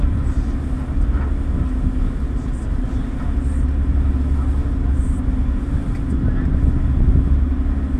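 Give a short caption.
Passenger ferry's engines running with a steady low drone and a constant hum, heard from the deck over the wash of the water.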